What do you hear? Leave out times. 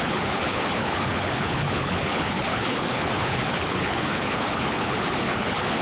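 Steady rain falling on forest leaves and branches: a loud, even hiss that never lets up.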